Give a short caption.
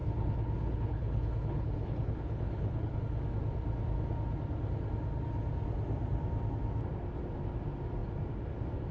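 Steady low drone of a semi truck's diesel engine and tyre and road noise, heard inside the cab at highway cruising speed.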